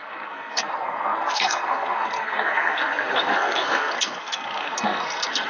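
Water sloshing and lapping against the side of the boat, a steady noisy wash that swells in the middle, with a few small clicks.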